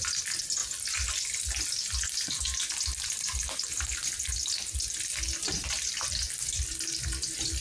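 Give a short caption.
Dried yellowstripe scad frying in shallow oil in a wok: a steady high sizzle with scattered crackles and spits.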